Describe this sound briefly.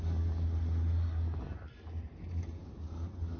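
Bombardier Flexity Outlook low-floor tram passing close by.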